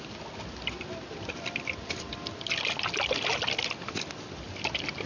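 Liquid pouring and trickling in short, uneven spurts, busiest around the middle.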